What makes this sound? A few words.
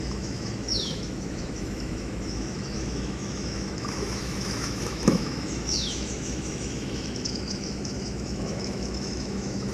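bird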